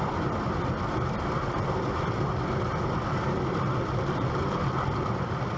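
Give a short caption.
A car driving: steady engine and road noise.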